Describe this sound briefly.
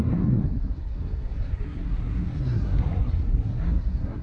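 Loud, steady low rush of wind buffeting a camera microphone carried in flight under a tandem paraglider.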